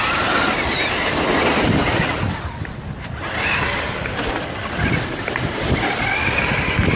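Radio-controlled off-road cars driving on dirt: their motors whine, rising and falling in pitch several times as they speed up and slow, over a rough noisy hiss, with a few sharp clicks near the end.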